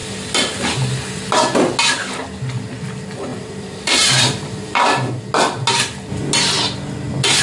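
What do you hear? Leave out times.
Long metal spatula scraping and clanking against a steel wok as food is stir-fried.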